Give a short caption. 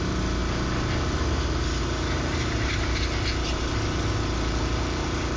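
An engine running steadily at one constant speed, an unbroken mechanical hum with a low rumble.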